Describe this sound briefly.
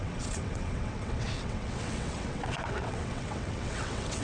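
Chewing a mouthful of crisp leafy greens: a few short, crisp crunches and mouth clicks, spaced irregularly.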